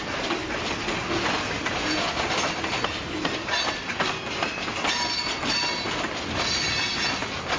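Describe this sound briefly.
Loaded pulpwood cars of a freight train rolling past at close range: a continuous clatter of steel wheels over the rail joints, with a few brief high-pitched wheel squeals.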